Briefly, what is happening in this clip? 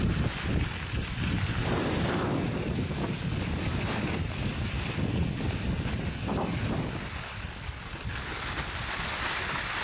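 Wind buffeting the microphone of a handheld camera during a ski descent, a loud continuous rumble and hiss.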